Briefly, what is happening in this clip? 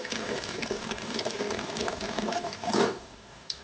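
Two-stroke fuel mix pouring from a plastic gas can's spout into a Stihl MS210 chainsaw's fuel tank, the pitch rising as the tank fills.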